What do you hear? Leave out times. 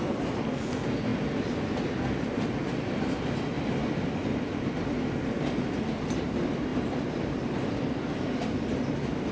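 New York City subway J train heard from inside the car while running at speed: a steady, loud rumble and rattle of steel wheels on the rails.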